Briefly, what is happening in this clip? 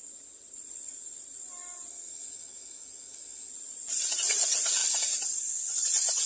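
Minced pork sizzling in a hot stainless steel pot.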